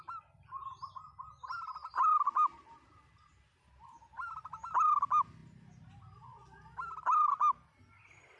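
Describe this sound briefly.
Zebra dove (perkutut) cooing in phrases of quick staccato notes.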